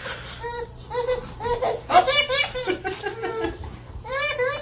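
A baby laughing in three bursts of high-pitched, choppy giggles.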